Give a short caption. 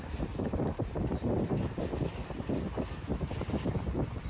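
Royal Enfield motorcycle engine running under way, heard from the moving bike, with heavy wind buffeting on the microphone.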